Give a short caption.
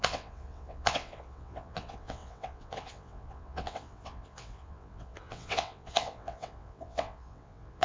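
Scattered light clicks, taps and scrapes of small objects being handled, coming in uneven clusters over a low room hum.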